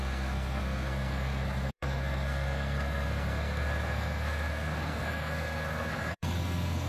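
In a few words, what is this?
bus engine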